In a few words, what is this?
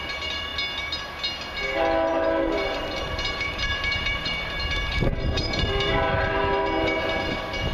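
train horn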